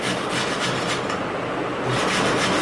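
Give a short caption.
Fresh coconut flesh being grated on the coarse holes of a stainless steel box grater.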